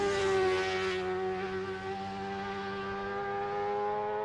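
Race motorcycle passing at full throttle: its engine note swells to a peak with a rush of air in the first second, drops a little in pitch as it goes by, then holds a steady high-revving note.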